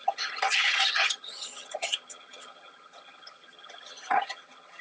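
Photobook page turned by hand: a loud paper rustle lasting about a second near the start, a few softer rustles after it, then a single sharp tap a little after four seconds in.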